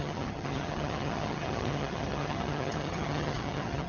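Steady meeting-room background noise: a low rumble and hiss with a faint steady hum. There are a couple of light clicks about three seconds in.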